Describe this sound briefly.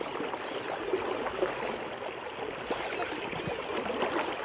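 Fast-flowing river current rushing and swirling steadily around a wading angler's legs.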